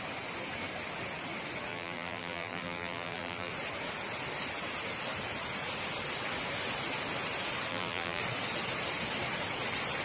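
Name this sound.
river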